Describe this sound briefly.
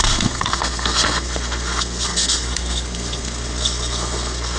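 Handling noise from a plastic rear-view mirror dash camera being held and turned in the hands.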